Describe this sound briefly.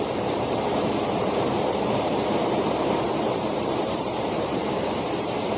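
Model helicopter turbine (JetCat PHT2) running steadily, a continuous rushing noise with a thin high whine, while the main and tail rotors turn.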